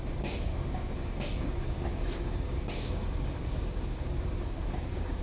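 Short, sharp hisses of air, a second or more apart at first and coming closer together near the end, over a steady low rumble.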